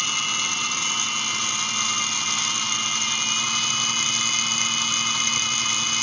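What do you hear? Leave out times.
A small brushless outrunner motor spinning a belt-driven pair of HDPE pulleys, with a high electric whine. After a few clicks and a short steady run that stops.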